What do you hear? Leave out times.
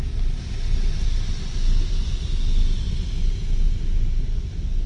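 A car driving over a cobblestone road, heard from inside the cabin.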